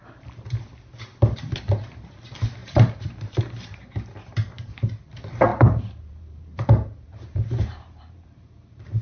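Shih Tzu scuffling and pouncing on a wooden floor while playing with a man's hands: an irregular run of thumps and knocks, the loudest about five and a half and six and a half seconds in.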